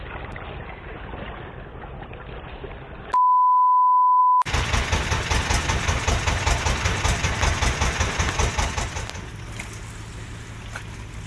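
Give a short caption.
Low background rumble.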